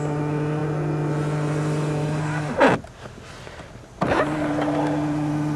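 Tesla Model X powered second-row seat motor running with a steady hum, stopping with a brief knock about three seconds in, then starting again with a click about a second later. The seat travels normally, without the loud spring-loaded pop that a sticking trim plate at the seat base otherwise gives at the end of travel.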